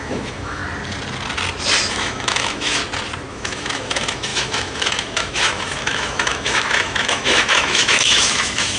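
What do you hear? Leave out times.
Scissors cutting through a sheet of pattern paper: a long run of quick snips, broken by a few short pauses as the blade is repositioned along the pattern lines.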